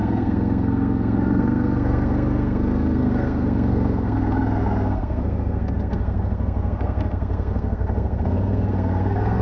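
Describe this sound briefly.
CFMoto 1000 ATV's V-twin engine running under steady throttle.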